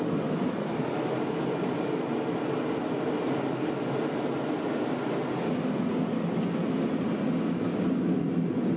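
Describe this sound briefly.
Boeing T-45 Goshawk jet trainer's Adour turbofan engine running in flight with rushing airflow, heard from inside the aircraft as a steady, loud drone.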